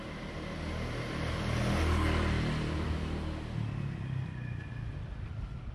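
Motor vehicle passing on a street: engine rumble and road noise swell to a peak about two seconds in, then slowly fade.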